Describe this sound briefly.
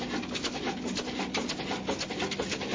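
Old Ruston Hornsby single-cylinder horizontal diesel engine running, with rapid regular exhaust beats and clatter.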